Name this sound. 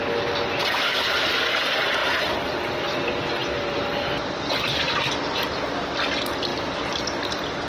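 pouring slip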